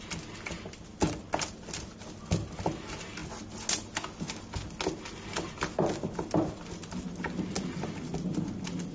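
Spatula stirring a wet flour-and-yeast batter in a china bowl: irregular clicks and knocks as it strikes the bowl, the loudest about three and a half seconds in.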